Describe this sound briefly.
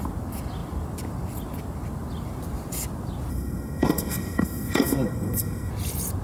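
A few sharp knocks over a low, steady background: a tennis ball bouncing and being struck by a racket.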